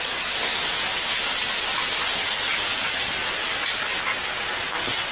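Scattered light clicks and taps of thin plastic panels being handled and pressed together while assembling a snap-together shoe organizer box, the sharpest about four seconds in, over a steady hiss.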